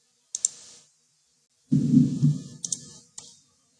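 Computer mouse clicking as files are opened: a quick double click about half a second in, another double click near three seconds and a single click just after. A louder, muffled low noise comes around two seconds in.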